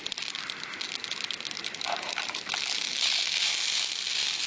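Savoury rice cooking in a pan on a gas camping stove, sizzling and crackling, with a dense run of small clicks. It grows louder about three seconds in, as a fork stirs the rice.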